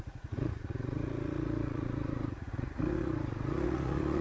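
Crossfire RM250 dirt bike's single-cylinder engine idling with an even putter, then opened up about half a second in and held on the throttle. It eases off briefly near three seconds and pulls again as the bike is ridden slowly through a shallow water crossing.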